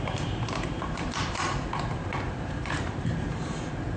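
Irregular clicks and metal taps from the mug-press attachment of a combo heat press as a mug heating element is handled and fitted, with the two loudest knocks a little over a second in.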